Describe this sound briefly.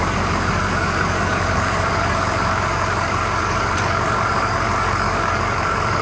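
Ford F-350 tow truck's turbo diesel engine idling steadily.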